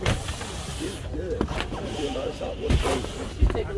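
A few dull thumps and knocks as a person climbs into the back of a camper van onto the bed, the loudest about three seconds in, over faint crowd chatter.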